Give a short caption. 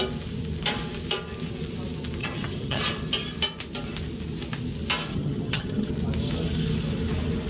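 Diced sucuk sausage sizzling on a hot flat steel griddle, with frequent sharp clacks and scrapes of a metal spatula chopping and turning it, over a steady low hum. The clacks come less often in the later part.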